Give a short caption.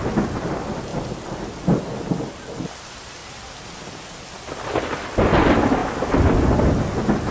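Heavy rain pouring down, heard from under a corrugated-roofed shelter.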